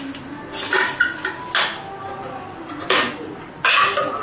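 A spoon clinking and scraping against a glass bowl as rice and chicken are spooned in layers: several sharp clinks, then a longer scrape near the end.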